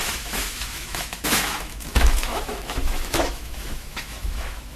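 Unpacking noises: scattered rustling of packing foam and wrapping, with a dull thump about two seconds in as a wrapped box is set down on a glass tabletop.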